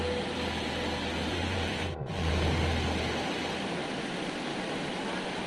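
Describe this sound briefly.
Steady rush of a small waterfall cascading over rocks into a stream pool.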